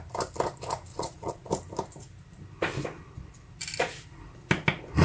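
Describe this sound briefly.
Small precision screwdriver working the screws at the back of a Schlage lock cylinder.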